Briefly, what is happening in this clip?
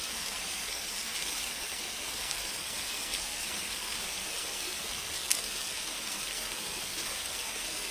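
Stream water flowing steadily, an even, unbroken rush.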